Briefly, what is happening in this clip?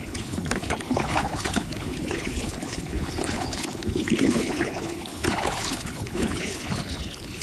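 Kayak paddle strokes splashing in river water.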